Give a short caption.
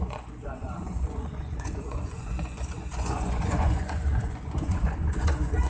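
Ride inside a moving vehicle on a wet road: a steady low engine-and-road rumble with tyre hiss and scattered clicks and rattles, with indistinct voices now and then.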